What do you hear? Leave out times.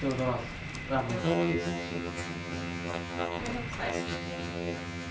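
Speech: an interviewer asking a question, over a steady background hum.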